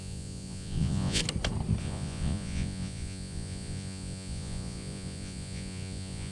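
Two sharp clicks from a spinning fishing reel, about a second in, as the bail is closed after a cast. Low rumble of wind and handling on the body-worn microphone, with a faint steady high-pitched hum underneath.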